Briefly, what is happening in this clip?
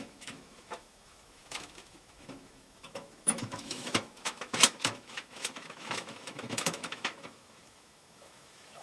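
Thin metal chimney pipe clattering and knocking in irregular spells as it is fed through the hot tent's stove jack and fitted to the small wood stove, with the pipe scraping against the tent canvas.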